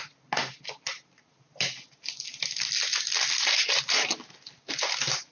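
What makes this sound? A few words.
card pack wrapper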